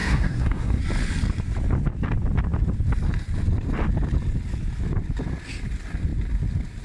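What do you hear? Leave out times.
Wind buffeting the phone's microphone with a heavy rumble while skiing downhill.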